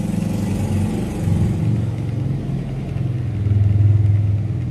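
An engine running steadily with a low, slightly wavering hum that swells louder about four seconds in.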